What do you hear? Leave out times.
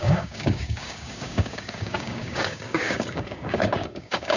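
Hand-held camera being moved and handled.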